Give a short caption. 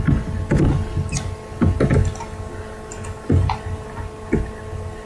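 Computer keyboard keys and mouse buttons clicked irregularly as shortcuts are entered, about a dozen taps spread unevenly, over a faint steady electrical hum.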